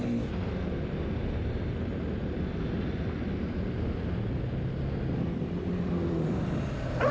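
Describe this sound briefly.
Snowbike's motorcycle engine running hard, revving up and down continuously as it is ridden.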